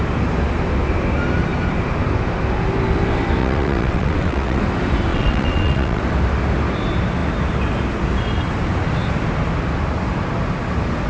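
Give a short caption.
Twin-engine jet airliner's engines at takeoff power through the takeoff roll and climb-out, a steady rushing noise with a deep rumble underneath.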